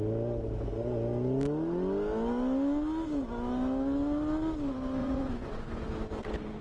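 Sport bike engine accelerating hard through the gears: the pitch climbs, drops at an upshift about three seconds in, climbs again and drops at a second upshift near five seconds, then holds steady at cruising speed with wind rushing over the rider-mounted microphone.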